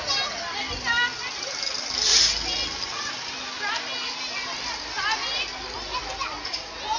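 Children's voices at play, chattering and calling, with a brief loud rush of noise about two and a half seconds in.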